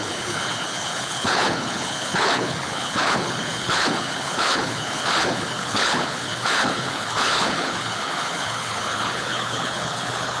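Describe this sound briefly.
Loud vehicle engines at a drag strip.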